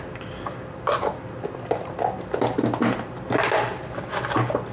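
Trading cards and their small cardboard box being handled on a glass tabletop: a string of short taps, slides and rustles, the sharpest about three seconds in.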